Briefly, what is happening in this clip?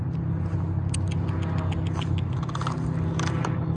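Scattered scrapes and scuffs of walking on a dry dirt trail, over a steady low hum of distant traffic.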